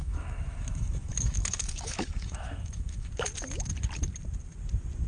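A small speckled trout splashing at the surface beside a kayak as it is reeled in and grabbed, with a few sharp clicks and knocks, over steady wind rumble on the microphone.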